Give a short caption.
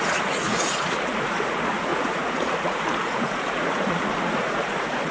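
A small river flowing: faint, steady rushing water, with one light tick late on.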